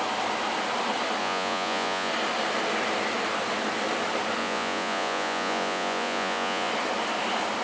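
Steady hiss from the recording microphone, with no other distinct sound.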